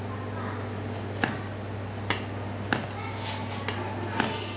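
Long serrated knife cutting a chocolate-glazed pastry strip on a stainless steel table, the blade knocking sharply on the steel four times at uneven intervals, over a steady low hum.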